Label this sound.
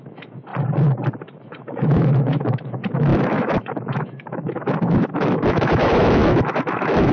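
wind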